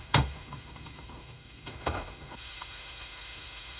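Minced garlic sizzling in hot fat in a nonstick pan as it is stirred with a silicone spatula. A steady hiss fills out in the second half, with a sharp knock about a third of a second in, the loudest sound, and a lighter one about two seconds in.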